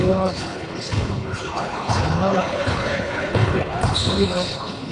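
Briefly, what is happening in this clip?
A basketball being dribbled on a hardwood gym floor, with players' voices calling out, echoing in the large hall.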